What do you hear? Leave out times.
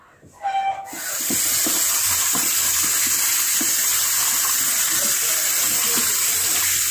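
A sharp knock.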